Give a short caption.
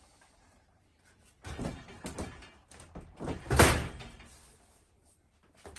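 Steel rolling tool cabinet being shoved back into place on its casters: bursts of metal knocks and rattles.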